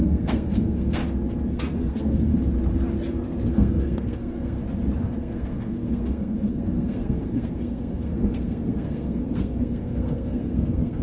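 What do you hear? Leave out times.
Inside a German ICE high-speed train travelling slowly.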